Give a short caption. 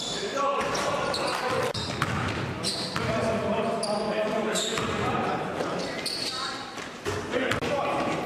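A basketball bouncing repeatedly on a gym floor amid players' indistinct voices, echoing in a large gymnasium.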